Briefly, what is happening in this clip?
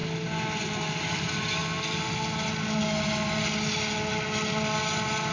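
Self-propelled forage harvester chopping standing maize for silage, with a Massey Ferguson 385 tractor pulling the trailer alongside: a loud, steady machinery drone made of several held tones over a hiss.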